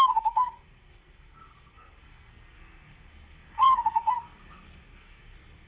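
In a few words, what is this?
zebra dove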